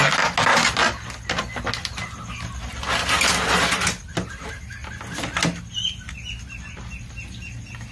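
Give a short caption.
Thin plastic of a large water jug being cut and handled: scissor snips, crackling and knocking of the plastic.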